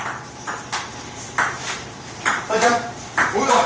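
Table tennis rally: the celluloid ball clicking sharply off the paddles and the table in a quick back-and-forth series of strikes.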